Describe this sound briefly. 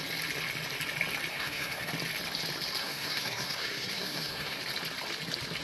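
A steady rush of running water.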